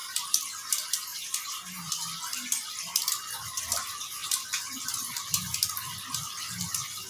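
Steady hiss of background noise with many faint scattered clicks and a few faint low murmurs.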